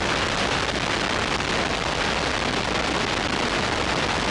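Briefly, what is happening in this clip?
Motorcycle riding at steady speed: a loud, even rush of wind noise over the microphone mixed with the engine and road noise, with no breaks or changes.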